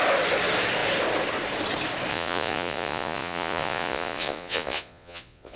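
A car pulling away, a loud, even engine and road noise that fades out over about four seconds. Near the end come a few light knocks.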